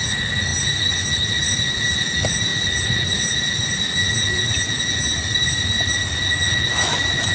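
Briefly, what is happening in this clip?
Steady high-pitched insect drone, holding one pitch with overtones, over a low outdoor rumble.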